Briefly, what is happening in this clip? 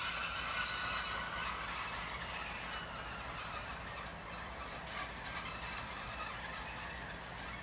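High-pitched metal-on-metal squealing from a rail works train on the track, several shrill tones held together over a low rumble.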